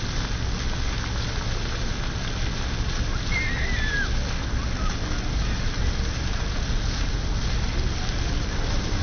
Malbork, Poland, at the fountain
13 August 2014